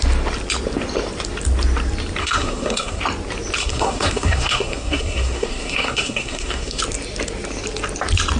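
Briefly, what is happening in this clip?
Close-up eating sounds of a man chewing and biting into fish curry eaten by hand: many irregular short smacks and clicks of the mouth, with an occasional crunch.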